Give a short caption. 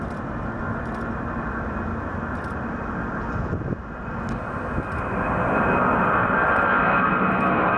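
The four General Electric TF39 turbofans of a Lockheed C-5 Galaxy at takeoff power during the takeoff roll: a steady, deep rumble.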